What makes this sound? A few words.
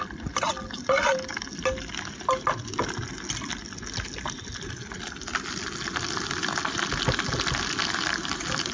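frying bacon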